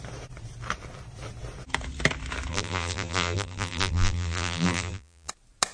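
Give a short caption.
Blocks of pearly gym chalk crushed in the palms and crumbled between the fingers, a dry crunching and crackling.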